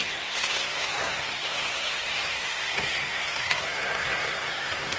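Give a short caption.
HO scale model trains rolling on the layout's track.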